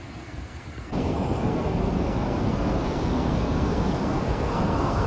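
Steady rushing of river water, mixed with wind buffeting the microphone, starting abruptly and much louder about half a second in; before that a quieter river murmur.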